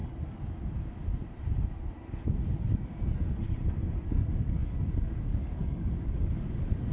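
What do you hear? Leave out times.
Double-stack intermodal freight train's loaded well cars rolling past, a steady heavy rumble of steel wheels on the rails.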